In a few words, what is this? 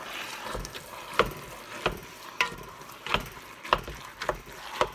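meat chopper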